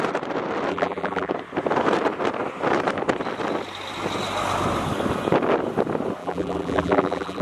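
Wind buffeting the camera microphone over road traffic noise. About three and a half to five and a half seconds in, a steadier vehicle drone rises above the gusts.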